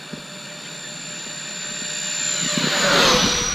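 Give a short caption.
The twin 70 mm, 12-blade electric ducted fans of an RC A-10 jet whine as it flies past.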